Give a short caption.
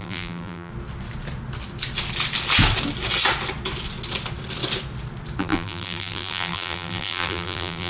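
Foil-wrapped trading card packs and card stacks being handled and gathered on a table.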